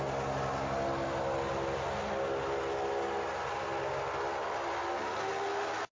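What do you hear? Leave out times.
Airboat engine and propeller running steadily at an even speed.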